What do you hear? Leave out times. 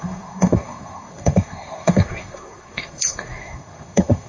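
Computer mouse clicking, about ten sharp clicks at irregular intervals, several of them quick press-and-release doubles.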